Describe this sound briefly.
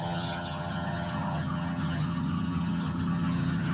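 Honda XR 230 dirt bike's single-cylinder four-stroke engine revving hard under load as it climbs a steep dirt hill, the revs rising and falling over and over.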